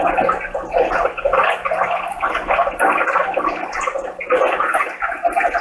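Water sloshing and dripping in a turtle tank as hands reach in and lift out a water turtle.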